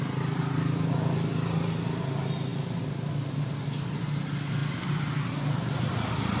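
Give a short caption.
Low steady hum of motor vehicle engines.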